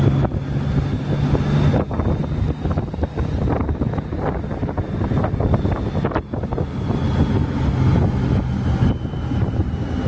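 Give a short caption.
Motorcycle engine running steadily under heavy wind buffeting on the microphone.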